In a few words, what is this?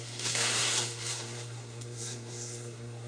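bubble wrap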